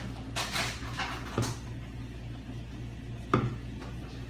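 Plastic squeeze bottle of paint spurting and hissing in several short bursts as it is squeezed out, then a sharp knock about three and a half seconds in as a plastic bottle is set down on a wooden table.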